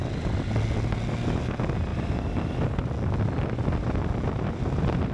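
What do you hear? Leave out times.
Husqvarna Norden 901 parallel-twin motorcycle engine running under way on a gravel road, with wind rushing past and stones crackling under the tyres. The sound starts abruptly at full level.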